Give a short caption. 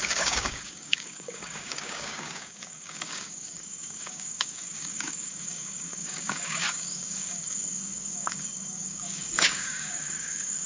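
Steady high-pitched drone of insects.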